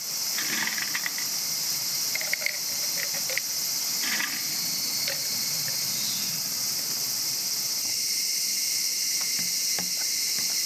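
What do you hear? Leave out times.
Insects chirring in a steady high-pitched drone throughout, with scattered clinks and knocks of ice cubes being dropped one by one into a tumbler and bottles being handled.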